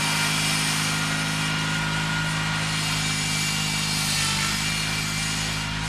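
John Deere 316 garden tractor's twin-cylinder engine running steadily under load while pulling a Brinly moldboard plow through the soil, growing a little fainter near the end.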